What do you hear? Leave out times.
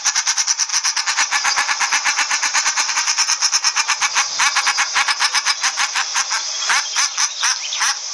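Common shelduck calling.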